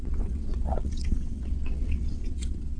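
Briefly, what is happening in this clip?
Close-miked chewing of a mouthful of cheesy enchiladas: soft wet squelches and lip smacks, with scattered small clicks, over a steady low hum.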